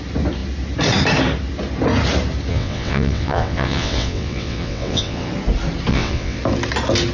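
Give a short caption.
Kitchen handling noises: scattered light knocks and clatter.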